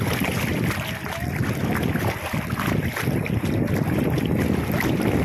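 Wind buffeting the microphone: a steady, rough, low rushing noise.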